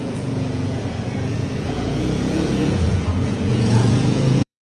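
Low, continuous mechanical rumble with a wavering hum, growing louder near the end and cut off abruptly by an edit.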